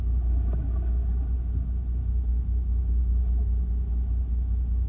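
Fishing boat's engine idling, a steady low rumble.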